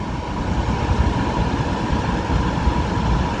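Coleman basement RV air conditioner running steadily, its first-stage compressor and blower humming, with a steady whine on top.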